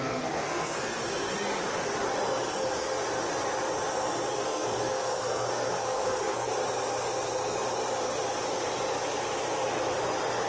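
Chop saw cutting metal: a loud, steady noise.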